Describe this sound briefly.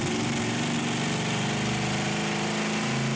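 A pulling vehicle's engine at full throttle under load down the track.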